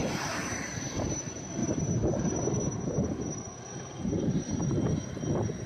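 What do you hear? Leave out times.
Helicopter flying overhead.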